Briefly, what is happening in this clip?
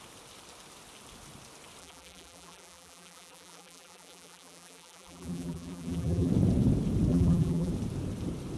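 Steady rain falling, with two loud rolls of thunder.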